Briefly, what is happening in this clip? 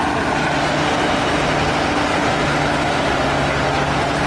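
Caterpillar 983 track loader's diesel engine running steadily as the machine crawls over broken rock, its pitch shifting with load.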